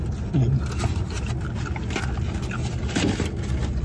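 Clear plastic clamshell food container being handled: one sharp click about two seconds in, then bursts of crinkling clicks a little after three seconds and again after four. Underneath is a steady low rumble of the car cabin.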